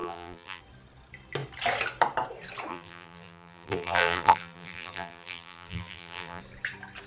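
Water splashing in a bathroom sink as a small wet puppy is rinsed by hand, in short bursts, with the loudest pour from a cup about four seconds in.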